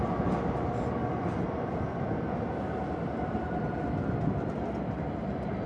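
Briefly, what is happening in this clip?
NJ Transit Comet V passenger coaches rolling past close by, with a steady rumble, wheels clicking over the rail joints and some wheel squeal on the curve, as the train pulls away.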